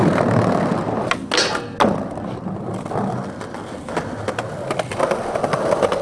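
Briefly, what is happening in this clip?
Skateboard wheels rolling over pavement.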